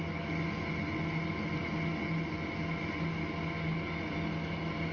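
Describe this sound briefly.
Harrison metal lathe running under power while turning a small metal part, a steady mechanical hum with a high gear whine.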